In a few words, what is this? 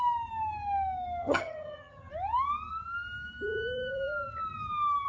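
siren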